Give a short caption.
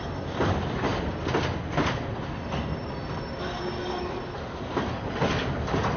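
Freight train's coal hopper cars rolling past, their steel wheels clacking irregularly over rail joints over a steady rumble, with brief high wheel squeals now and then.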